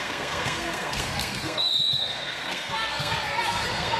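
Spectators' voices and ball thuds echo through a gym during a volleyball rally. About two seconds in, a referee's whistle sounds once, a steady high note lasting just under a second.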